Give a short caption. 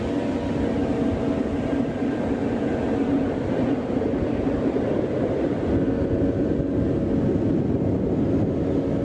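Jet ski engine running steadily at speed, a constant drone with a held tone over a loud rushing noise.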